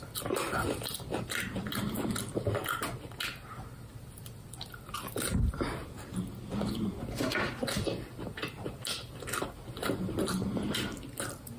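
Close-miked chewing and mouth sounds of someone eating rosé pasta and grilled chicken: many short wet smacks and clicks. A single dull thump comes about five and a half seconds in.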